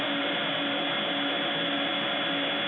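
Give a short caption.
CNC milling machine's spindle running at high speed, a steady whine over a hiss, as a small end mill cuts a wooden workpiece held on a rotary axis.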